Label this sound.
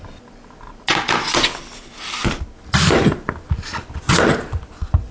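knife chopping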